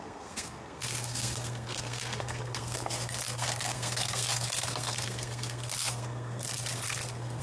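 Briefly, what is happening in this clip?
Kitchen handling sounds: rustling and crinkling of dried laver sheets and a plastic instant-noodle packet being torn open, with scattered clicks.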